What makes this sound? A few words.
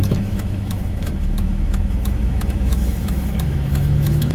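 truck engine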